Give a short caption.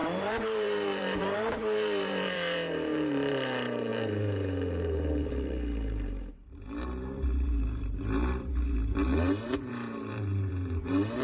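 Alfa Romeo Giulietta Quadrifoglio Verde's turbocharged 1750 four-cylinder engine being revved again and again through its exhaust, the pitch climbing and falling with each blip.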